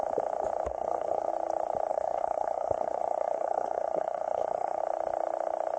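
A steady, fast-pulsing buzz with a few faint clicks.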